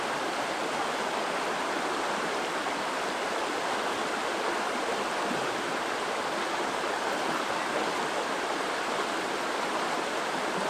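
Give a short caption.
Running water of a small freestone trout stream, a steady rushing hiss.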